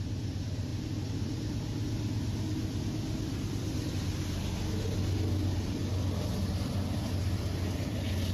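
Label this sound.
diesel locomotive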